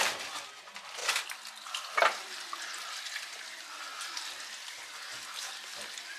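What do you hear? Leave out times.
Iceberg lettuce leaves being torn and handled in a bowl, with several crisp crunches.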